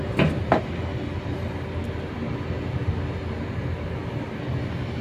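Air-conditioning condensing unit running with its newly replaced compressor and condenser fan: a steady mechanical hum, working normally after the swap. Three short knocks come in the first second.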